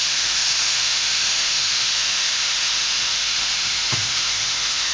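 Freshly added chopped radish leaves sizzling in hot mustard oil in a frying pan: a loud, steady sizzle that swells as they go in. One soft knock about three and a half seconds in.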